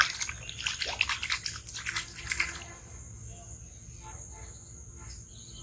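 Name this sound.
water splash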